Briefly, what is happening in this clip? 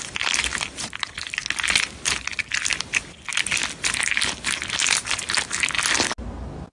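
Clear slime packed with chunky faceted plastic gems being squeezed and kneaded by hand.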